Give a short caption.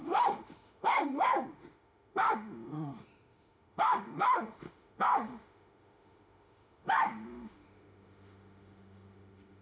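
Miniature schnauzer barking at a chipmunk hiding in a pile of plastic pipes: short sharp barks in quick clusters.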